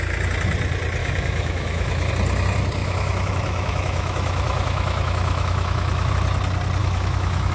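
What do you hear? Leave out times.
Farm tractor diesel engines running steadily, at idle and pulling loaded trolleys.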